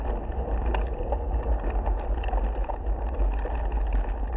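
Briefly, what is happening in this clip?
Steady low rumble of a mountain bike being ridden over a gravel track, picked up by a bike-mounted action camera in its case, with wind on the microphone and scattered clicks and rattles from the bike.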